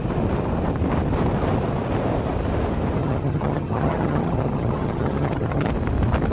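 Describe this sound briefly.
Steady engine and road noise from a moving road vehicle, with wind buffeting the microphone.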